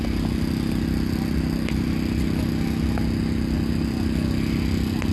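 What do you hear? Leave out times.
Engine idling steadily, a low even hum with a few faint clicks over it.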